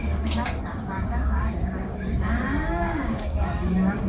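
Voices at a busy food stall, with one drawn-out voice rising and falling in pitch about two and a half seconds in. A few sharp clinks come through, and a steady low hum runs underneath.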